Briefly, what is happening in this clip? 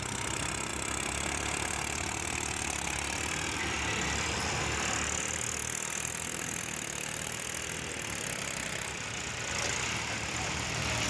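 New Holland 3630 tractors' three-cylinder diesel engines running steadily under load as they pull land-levelling blades through loose soil.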